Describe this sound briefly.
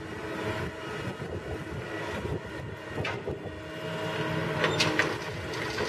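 Komatsu PC150 hydraulic excavator's diesel engine running under load as it swings its bucket over a dump truck.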